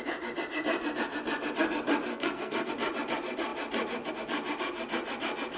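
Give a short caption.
Coping saw cutting along the profile of a piece of wooden molding in quick, even strokes.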